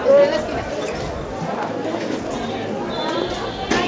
Bogota, San Victorino
San Victorino es el supermall de los pobres... en todo el centro de bogotá es un foco de resistencia comercial..encuentras todo de todo...
5 March, 09:06